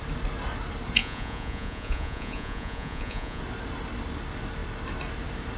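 Computer mouse clicking: a handful of sharp clicks, several in quick pairs, then it stops.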